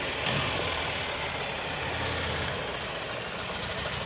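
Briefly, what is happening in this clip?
Buell XB12STT Lightning Super TT's air-cooled 1203 cc V-twin running as the motorcycle is ridden.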